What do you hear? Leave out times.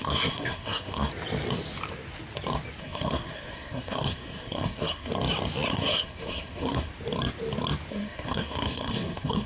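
Hereford sow grunting over and over to her suckling piglets.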